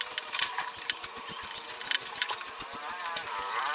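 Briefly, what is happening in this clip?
Large knife shaving a bamboo stick in quick, irregular scraping strokes.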